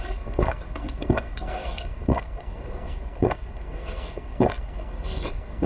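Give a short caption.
A person drinking canned yellow peach syrup straight from the can.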